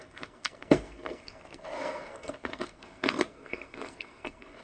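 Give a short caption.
Biting and chewing crispy breaded fried chicken: many irregular sharp crunches.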